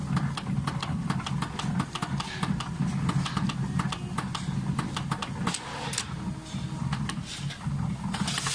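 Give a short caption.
Automatic 12-colour PVC label dispensing machine running: a steady low motor hum under fast, dense clicking of its pneumatic solenoid valves and dispensing heads.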